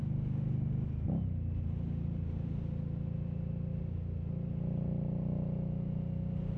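Indian Scout 1200's liquid-cooled V-twin running through Vance & Hines exhaust while the bike is ridden, a steady engine note. About four and a half seconds in it gets a little louder and climbs slightly in pitch as the throttle opens.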